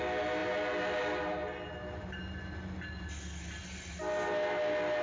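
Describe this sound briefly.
An approaching freight train's lead GE ES44AH locomotive sounds its air horn for a grade crossing over the steady low rumble of its diesel engines.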